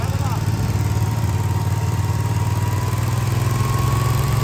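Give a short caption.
Gas-engined stand-on leaf blower running at full throttle, its engine drone steady under a fan whine that climbs in pitch in steps as it moves along blowing leaves.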